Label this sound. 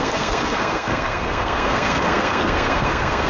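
plover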